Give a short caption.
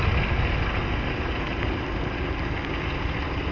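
Jeep Renegade Trailhawk's 2.0 MultiJet four-cylinder turbodiesel running at low revs as the SUV crawls off-road.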